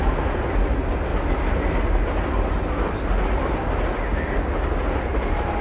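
Passenger train coaches rolling across a steel girder bridge: a steady rumble of wheels on rail.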